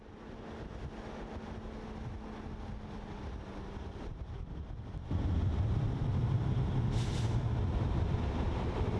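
Semi-truck pulling a trailer, its diesel engine running with a low rumble that grows clearly louder about five seconds in as the rig drives by, with a short hiss of air about two seconds later.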